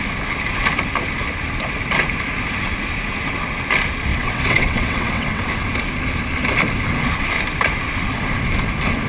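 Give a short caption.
Water rushing and splashing past the hulls of an A-class catamaran sailing upwind, with frequent short slaps of small waves against the hull and wind on the microphone.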